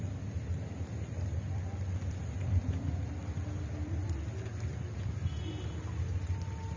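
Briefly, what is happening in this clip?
Rain falling steadily, with scattered sharp ticks of single drops.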